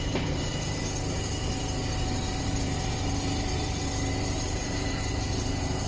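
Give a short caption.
Computerized single-head quilting machine stitching, its needle head and gantry drive running steadily.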